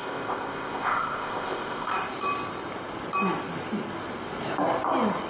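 Sugar tipped from a small bowl into a stainless steel stand-mixer bowl: a knock, a short hiss of pouring sugar, then several ringing taps of the bowl against the steel bowl and whisk. Two louder clinks of glass and crockery being handled near the end.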